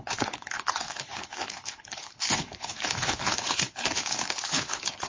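Small scissors snipping through a plastic mailer bag, with the plastic crinkling and rustling as it is cut and handled: a quick, irregular run of clicks and crackles.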